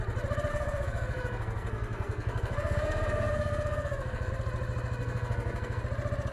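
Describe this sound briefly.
Motorcycle engine running steadily at low speed, a fast even throb with its pitch drifting slowly up and down.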